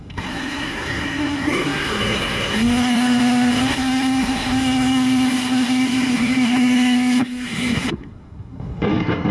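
Titan cordless drill running as it drills a hole, speeding up in two steps over the first few seconds, then holding a steady whine before stopping about eight seconds in. A short rattling clatter follows near the end.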